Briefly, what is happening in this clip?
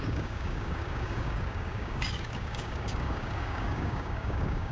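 Vintage Massey Ferguson tractor engine running steadily while pulling a trailed plough through stubble.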